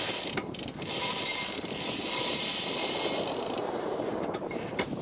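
Sailing yacht's winch hauling in a line, with a steady whine from about a second in until near the end, over wind on the microphone.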